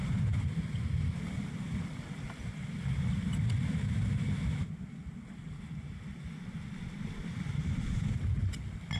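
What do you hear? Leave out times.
Wind buffeting the microphone over the wash of sea waves on a rocky shore: a rumbling, uneven low noise.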